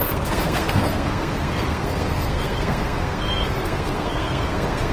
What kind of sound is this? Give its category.
Soundscapes > Urban